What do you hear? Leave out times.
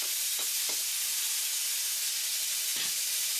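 Food frying in hot oil in a pan.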